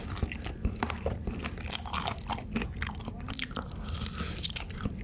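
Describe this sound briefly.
Close-miked biting, crunching and chewing of crisp, cheese-seasoned fried chicken, in a dense irregular run of crunches.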